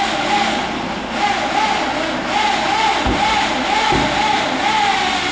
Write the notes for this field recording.
today is Lithuanias National Day. some concert heard in the distance and people still working at home...